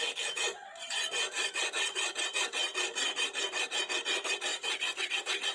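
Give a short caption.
A terry towel rubbed quickly back and forth over a rusty iron hoe blade, giving a fast, even, scratchy rasp. It comes in two long spells with a short pause between them.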